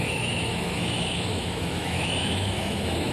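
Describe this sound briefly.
Several electric 1/10-scale four-wheel-drive short-course RC trucks racing. Their motors whine, rising and falling in pitch over and over as the trucks speed up and slow for the corners.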